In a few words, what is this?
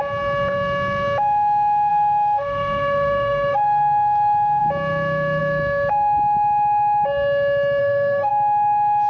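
crossing siren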